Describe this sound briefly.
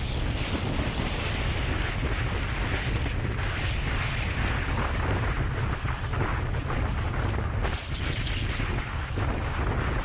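Wind buffeting the microphone of a camera mounted on a moving motorcycle: a loud, steady low rumble with road noise mixed in.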